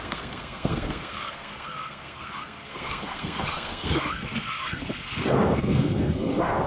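Loading and riding a Riblet double chairlift: skis scraping on packed snow and a sharp knock about half a second in as the chair picks up the rider. From about five and a half seconds in, wind buffets the microphone as the chair climbs away from the bottom terminal.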